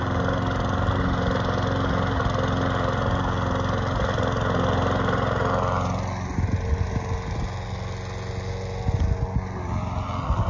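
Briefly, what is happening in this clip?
Small four-stroke engine of a 21-inch Bolens walk-behind push mower running at working speed while cutting grass, no longer surging now that its cracked air intake has been patched with epoxy.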